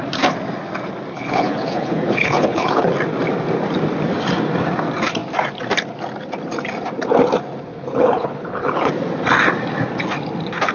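Skateboard wheels rolling over rough concrete, with several sharp clacks of the board popping and landing. About halfway through, the board scrapes along a concrete ledge in a grind.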